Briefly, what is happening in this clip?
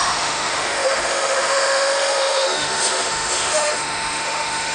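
Small RC boat outboard motor running steadily in forward gear, driving a 3D-printed plastic gear drivetrain.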